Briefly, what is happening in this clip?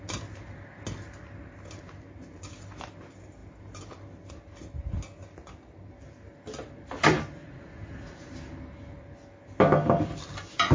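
Kitchen handling sounds: scattered knocks and clatter from a stainless steel bowl of sliced eggplant on a wooden board, and rustling of baking paper as it is laid out.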